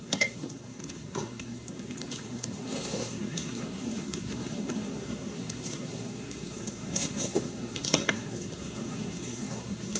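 Metal spoon clicking and scraping now and then against a ceramic bowl as fried rice with scrambled egg is eaten, over a steady low hum.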